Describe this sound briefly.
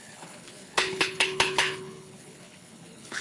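A quick run of metallic clicks.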